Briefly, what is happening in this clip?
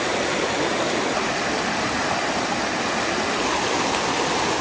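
Fast-running mountain stream rushing steadily, high with snowmelt runoff.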